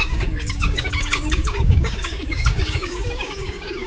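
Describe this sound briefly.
African wild dogs twittering to each other: many short, high, bird-like chirps in quick succession as the pack wakes and gets active.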